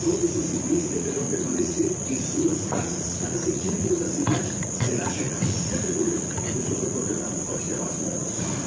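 Steady high-pitched cricket trill in the background, with a utensil clicking against the plate a couple of times midway as food is eaten.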